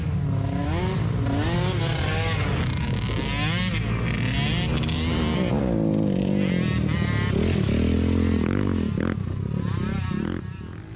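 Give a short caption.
Sport quad ATV engines revving as racers pass one after another, the pitch climbing and dropping with throttle and gear changes.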